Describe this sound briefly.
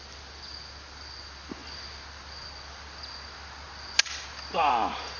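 Single shots from an AR-type carbine.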